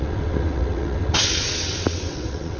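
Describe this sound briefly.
Toilet of a Long Island Rail Road M7 railcar flushing.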